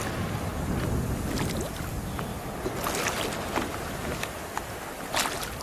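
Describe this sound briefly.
Water splashing and sloshing at the surface, with several short sharp splashes, over a steady low rumble of wind on the microphone.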